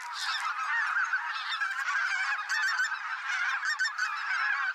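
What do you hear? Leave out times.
A huge mixed flock of wild geese (greater white-fronted, bean, barnacle and pink-footed geese) honking in a dense, continuous chorus of overlapping calls.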